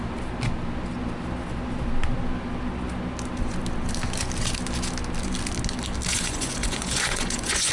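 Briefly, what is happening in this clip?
Trading-card pack wrapper crinkling and cards being handled.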